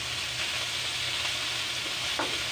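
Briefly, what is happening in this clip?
Raw chicken skin sizzling steadily in a hot metal wok as it starts to render its fat.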